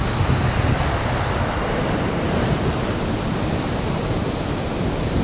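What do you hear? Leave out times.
Small waves breaking and washing in the shallows at a river mouth, with steady wind buffeting the microphone.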